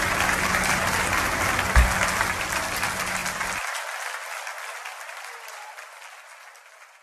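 Applause of many hands clapping, fading out gradually over the last few seconds. There is a single low thump about two seconds in, and a low hum underneath cuts off suddenly just before the halfway point.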